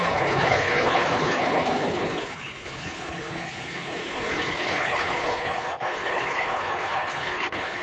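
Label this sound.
engine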